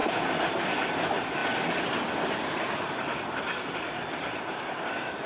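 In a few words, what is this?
steam locomotive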